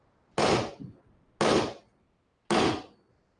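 Three loud raps of a gavel, about a second apart, each dying away quickly in the room.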